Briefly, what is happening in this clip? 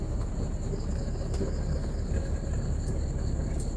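Night insects, crickets among them, trilling without a break.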